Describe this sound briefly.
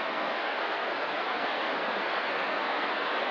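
Ocean surf washing in as a steady rushing hiss that rises and falls only slightly.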